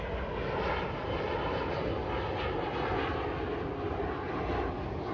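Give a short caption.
Commercial jet airliner climbing out after takeoff, heard from the ground: a steady, low rumble of its jet engines.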